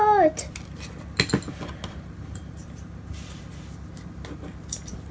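Kinder Surprise chocolate egg being broken apart by hand over a ceramic bowl: small cracks and scattered clicks as pieces of the chocolate shell knock against the bowl. A child's voice hums a brief wavering note at the very start.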